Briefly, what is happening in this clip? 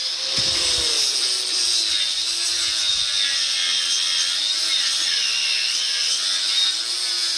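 Angle grinder grinding down welds on a steel truck frame, running steadily with a whine and a high hiss of abrasive on steel.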